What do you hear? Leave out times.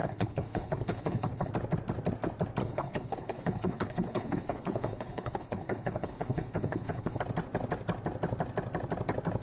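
Sewing machine running: a rapid, even clatter of needle strokes.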